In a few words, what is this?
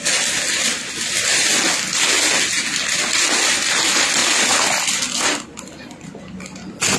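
plastic bag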